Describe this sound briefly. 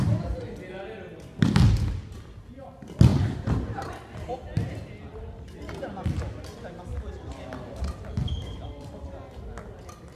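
Badminton practice in a gymnasium.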